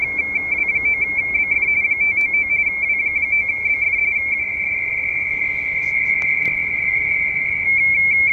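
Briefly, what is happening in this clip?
RTTY (radioteletype) data signal received on the 17 m band through an Icom IC-7600 transceiver.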